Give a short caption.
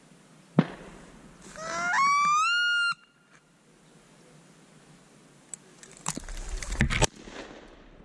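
A sharp knock.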